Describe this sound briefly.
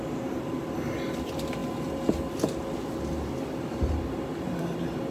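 Steady hum and whine in the cockpit of an Embraer jet with its APU running and supplying electrical power. Several sharp clicks of overhead-panel switches and knobs being worked stand out over the hum.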